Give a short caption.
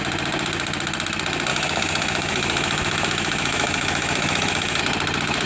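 Two-wheel hand tractor's engine running steadily while plowing wet paddy mud.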